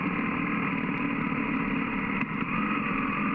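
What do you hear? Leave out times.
BMW GS motorcycle's boxer-twin engine running steadily at low road speed, heard from the bike, with a thin whine that slowly wavers in pitch.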